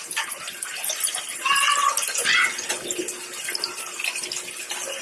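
Chopped steak patties and onions sizzling faintly in a hot pan as the browned patties are laid back in, with scattered small crackles and a couple of brief squeaks near the middle.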